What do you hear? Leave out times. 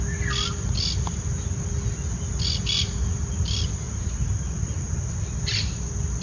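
Steady high-pitched drone of insects.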